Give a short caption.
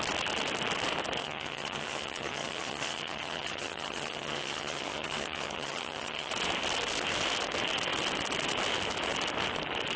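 Steady loud rush of wind over a microphone held out of the window of a moving passenger train, with the train's running noise on the track beneath.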